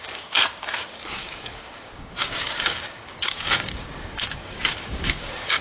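Steel shovel blade of an AdventureMate AMV2 multitool being driven into hard, gravelly soil, with about six sharp strikes spaced unevenly.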